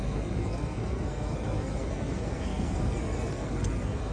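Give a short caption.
Steady outdoor background noise: a constant low rumble with a hiss above it, unchanging throughout.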